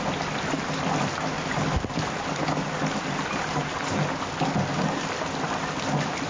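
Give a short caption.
Heavy typhoon rain falling steadily onto flooded ground and leaves, splashing into standing water with a loud, dense patter of drops.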